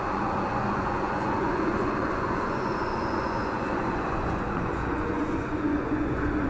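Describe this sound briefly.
MTR M-train electric multiple unit running at speed.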